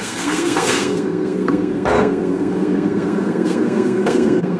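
Cosori air fryer's fan spinning up, its hum rising in pitch over the first second and then running steadily. A single knock comes about two seconds in.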